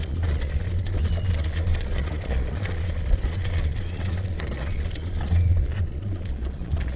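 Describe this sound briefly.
Gravel bike tyres rolling over gravel: a steady crackle of stones under the tyres over a low rumble.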